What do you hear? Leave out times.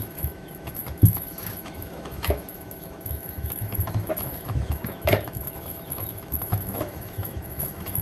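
Norwegian Forest Cat kitten pouncing and batting at a feather wand toy on carpet: irregular soft thumps, paw patter and scuffling, with a few sharper knocks.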